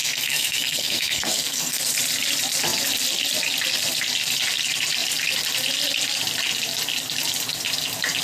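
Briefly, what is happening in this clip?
Garlic cloves frying in hot oil in a small pan for a tempering.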